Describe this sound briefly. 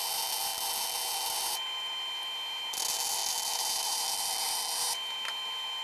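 Wire-feed (MIG) welder crackling and sputtering as it welds angle iron to a car's steel frame, in four runs.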